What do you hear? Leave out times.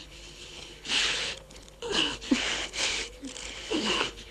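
A gagged man breathing hard through his nose in short, noisy bursts as he strains against the gag.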